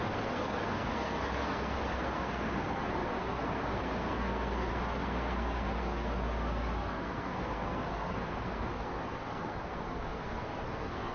대한민국 서울특별시 서초구 교보타워사거리 - Kyobo Tower Junction
Kyobo Tower Junction, Cars and motorcycle passing by
교보타워사거리, 차도 자동차 등.
5 October 2019